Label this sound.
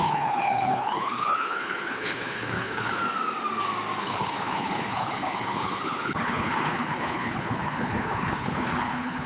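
siren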